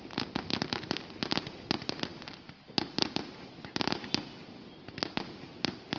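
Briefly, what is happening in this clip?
Fireworks display.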